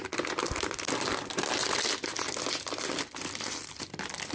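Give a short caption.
Plastic snack bag crinkling and rustling in the hands as it is torn open.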